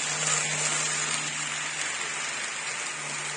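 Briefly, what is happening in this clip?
HO-scale model passenger train running past at speed.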